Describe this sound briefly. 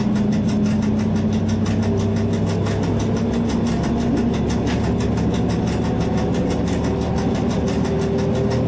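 Diesel railcar engine running steadily as the train travels, heard from the driver's cab, its engine note shifting up and down.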